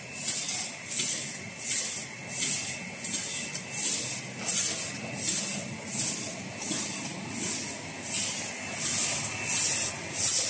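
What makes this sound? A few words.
printing machine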